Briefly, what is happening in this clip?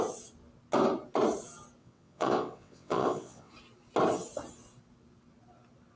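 Computer mouse buttons clicking as on-screen tiles are picked up and dropped: sharp clicks, often in pairs.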